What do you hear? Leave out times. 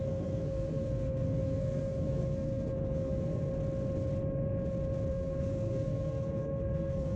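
Chimera 7 long-range quadcopter's brushless motors and 7-inch propellers in steady forward flight.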